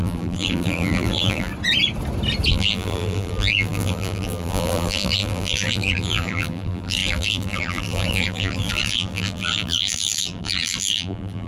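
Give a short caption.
A flock of budgerigars chirping and chattering, with many short high calls.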